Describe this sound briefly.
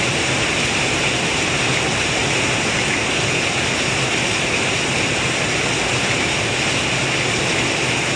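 Heavy rain, with runoff pouring off the edge of a ribbed roof in many streams and splashing down, making a steady rushing hiss.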